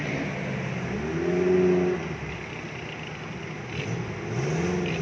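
Off-road 4x4 engine revving hard as it drives through a muddy river, rising and falling about one and a half seconds in and again near the end, over the steady rush of water.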